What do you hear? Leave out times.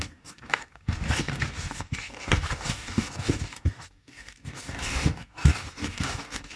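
Packaging being handled and pulled open: irregular rustling, tearing and scraping.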